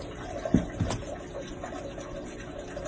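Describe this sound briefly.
Steady rushing, water-like noise with a few sharp clicks.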